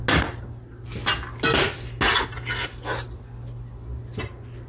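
Metal spatula and spoon clinking and scraping against stainless-steel pans as spiced masala is scooped from one pan into another. There are about half a dozen separate sharp clinks, the loudest just after the start and around two seconds in, over a low steady hum.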